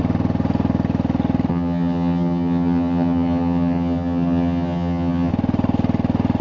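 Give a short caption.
Panzer T758ES garden tractor's Kohler K181 single-cylinder engine running steadily.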